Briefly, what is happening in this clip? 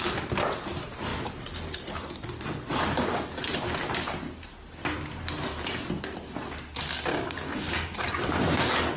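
Handling of a bike seat pack's nylon webbing straps and plastic buckles: quiet rustling and scattered small clicks as the straps are threaded around the seat post and pulled tight.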